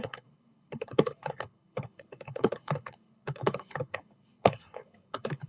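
Computer keyboard typing in short bursts of keystrokes with brief pauses between them.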